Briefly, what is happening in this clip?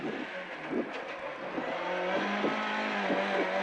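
Ford Mk2 Escort rally car's Pinto 8-valve four-cylinder engine heard from inside the cabin, working unevenly through a tight square-left corner.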